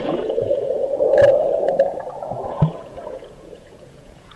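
A swimmer splashes hard right beside the camera, then the sound goes underwater: a loud, muffled rush of churning water and bubbles for about three seconds, fading to a quieter underwater hush. A short splash comes at the end.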